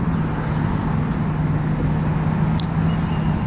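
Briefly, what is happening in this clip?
A steady low rumble of distant traffic.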